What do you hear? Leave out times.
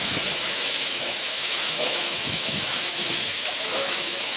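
Steady hiss of minced-meat skewers sizzling on a hot flat-top griddle, with faint background voices now and then.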